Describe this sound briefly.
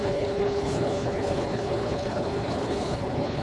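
Steady cabin noise of a coach bus driving through a road tunnel: engine and tyre rumble with a steady two-note hum.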